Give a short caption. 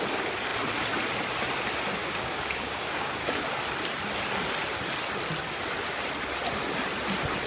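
Shallow, fast-flowing creek rushing over rocks: a steady, even rush of running water.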